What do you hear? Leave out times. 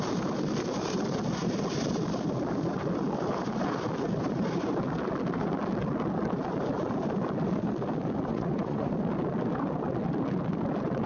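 Airbus A320's CFM56 turbofan engines on landing approach.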